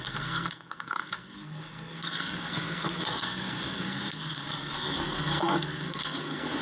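Glossy pages of a printed catalogue being handled and turned: paper rustling with small ticks and taps, and a sharp click about half a second in, over a steady low hum.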